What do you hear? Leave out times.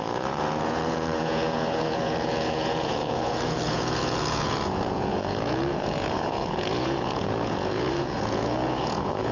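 Honda TRX450R quad's single-cylinder four-stroke engine racing at high revs, its pitch rising and falling over and over as the throttle is worked, with the engines of other racing quads close by.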